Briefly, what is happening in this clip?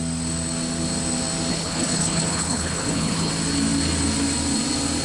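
SIGMA HEXA-600C hexacopter's electric motors and propellers running steadily in flight.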